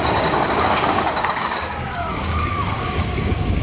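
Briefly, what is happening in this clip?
Big Thunder Mountain Railroad mine-train roller coaster running on its track with a steady rumble of wheels on rails.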